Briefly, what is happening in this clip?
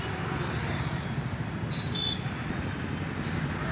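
Road traffic: a steady rumble of passing vehicles.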